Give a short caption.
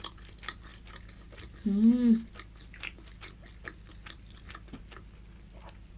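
Close-miked mouth sounds of a person biting into and chewing a steamed momo dumpling: soft wet clicks and smacks all through.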